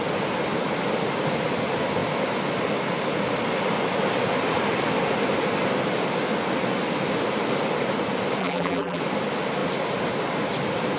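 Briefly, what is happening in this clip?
Steady rush of ocean surf breaking on the shore, mixed with wind.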